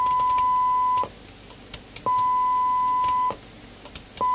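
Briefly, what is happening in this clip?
A steady 1 kHz test tone from the CB radio's speaker: the signal generator's modulation recovered by the receiver.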